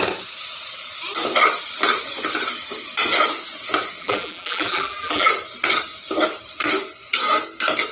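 Tomato pieces frying with onion and masala paste in a pressure cooker pot, sizzling while a metal spoon stirs and scrapes against the pot. The scrapes come in quick repeated strokes, about three a second later on.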